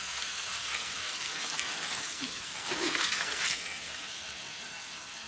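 Water splashing and trickling as a plastic basin is dipped into a shallow river and lifted out full, loudest about two and a half to three and a half seconds in.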